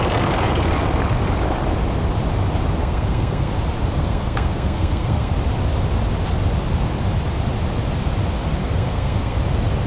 berlin wall of sound-east of flausszinsee. j.dickens160909